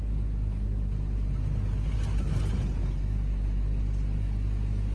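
A 4WD vehicle driving, its engine and road noise making a steady low rumble, with a brief surge of rougher noise about two to three seconds in.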